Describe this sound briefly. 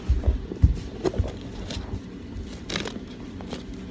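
Hands untying and pulling a ribbon off a cardboard gift box: rustling and scraping of the ribbon against the box.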